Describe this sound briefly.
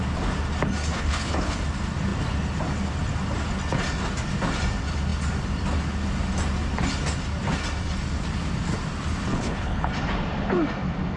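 Passenger coach of a moving train running along the track: a steady rumble with frequent clicks and clacks of the wheels over the rails, heard with the microphone held out of the coach's side.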